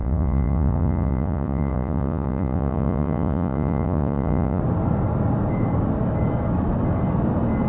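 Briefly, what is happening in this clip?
Low-loader truck manoeuvring: a steady repeating reversing-alarm beep over the diesel engine running under load.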